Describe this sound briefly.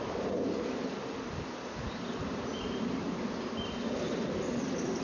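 Garden songbirds giving short, high chirps, scattered irregularly and in small clusters, over a steady low background noise.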